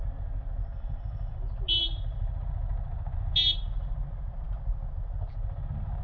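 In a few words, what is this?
vehicle horn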